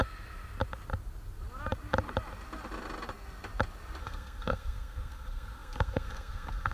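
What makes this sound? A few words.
winch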